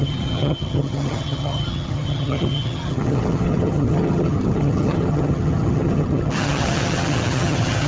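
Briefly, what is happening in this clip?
Wind buffeting the microphone on the open deck of a moving ferry, over a steady low rumble.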